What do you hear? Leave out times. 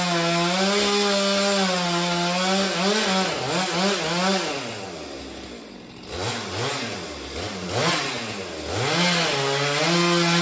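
Chainsaw running at high revs as it plunge-cuts into pine tongue-and-groove wall boards.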